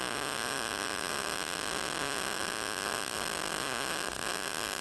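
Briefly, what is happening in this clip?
MIG (gas metal arc) welding arc with .035 wire on an Everlast 221 set at 19 volts, running a weave pass on 6-inch schedule 40 pipe: a steady hiss.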